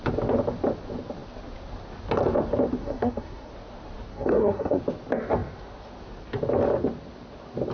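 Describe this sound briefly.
Wrench turning the bulkhead fitting's nut against the wall of a hollow 55-gallon plastic drum.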